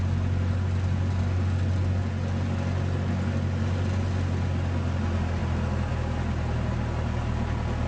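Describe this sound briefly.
Single-engine light aircraft's piston engine and propeller running steadily at low power, heard from inside the cockpit. The engine note shifts up or down in steps a few times as the throttle is moved while the aircraft rolls along the runway and taxis.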